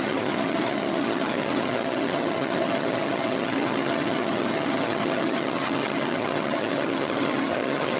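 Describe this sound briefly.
35mm film projector running.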